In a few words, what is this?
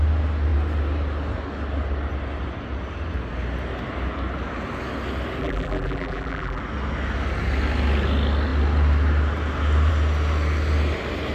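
traffic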